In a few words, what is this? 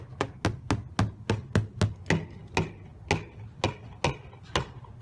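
tapping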